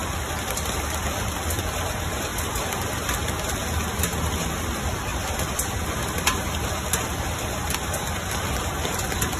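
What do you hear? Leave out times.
Steady rain falling: an even hiss, broken by irregular sharp ticks of single drops landing close by.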